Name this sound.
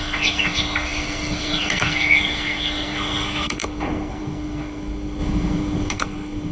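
mouse click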